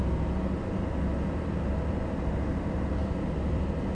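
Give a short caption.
Ferry's engine running in a steady low drone throughout, with a constant hum and a fainter haze of noise above it.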